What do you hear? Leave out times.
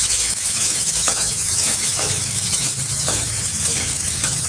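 Garlic and green chillies sizzling in hot mustard oil in a kadhai, stirred with a spatula.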